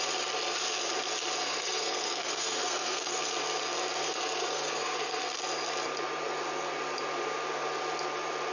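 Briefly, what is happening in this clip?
Eggs sizzling softly in a nonstick frying pan while a spatula stirs and folds them into a scramble, with light scrapes and taps of the spatula against the pan. A steady hum runs underneath.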